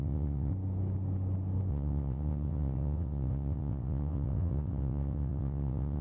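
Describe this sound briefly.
Cessna Caravan's single Pratt & Whitney PT6A turboprop engine and propeller droning steadily in the climb after takeoff, heard from inside the cabin, with a thin high whine over the deep hum.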